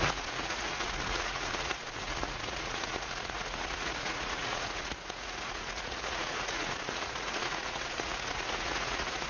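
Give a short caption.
Heavy rain falling steadily on a tarp shelter and the grass around it, a dense continuous hiss.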